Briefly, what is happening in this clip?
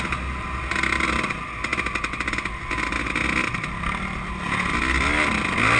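Dirt bike engine under hard riding, close up, revving up and down over and over in rising and falling pitch as the rider works the throttle and gears, over a steady hiss.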